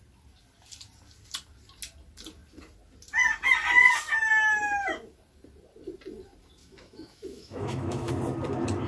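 A rooster crows once, about three seconds in: one long call about two seconds long that falls in pitch at the end. Faint clicks come before it, and near the end a louder, steady sound begins.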